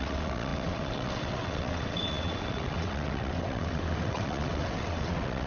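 Steady outdoor city street background noise, mostly a low rumble, with a faint click about four seconds in.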